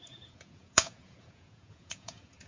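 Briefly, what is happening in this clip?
Eggs being cracked open and broken into a stainless-steel bowl: a few sharp shell cracks and taps.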